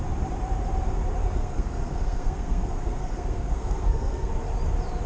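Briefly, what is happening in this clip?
Wind rushing over the microphone of a paraglider pilot in flight, a steady low rumble, with a faint steady mid-pitched tone running under it.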